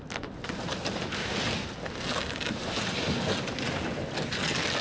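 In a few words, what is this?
rushing noise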